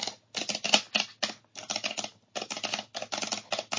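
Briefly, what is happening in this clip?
Keys of a desktop calculator pressed in quick runs of clicks, adding up a column of figures.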